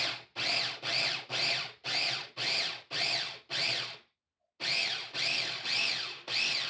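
Electric mini food chopper pulsed in short bursts, about two or three a second, chopping onion; each pulse is a brief whir that rises and falls in pitch. A short break a little past halfway, then several more pulses that stop shortly before the end.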